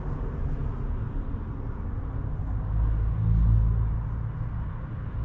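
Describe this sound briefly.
Cabin of a 2023 Volkswagen ID. Buzz Cargo electric van driving slowly on a city road.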